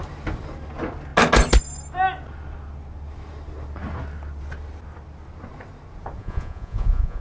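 Airsoft rifle firing three shots in quick succession about a second in, each a sharp loud crack with a brief ringing tail.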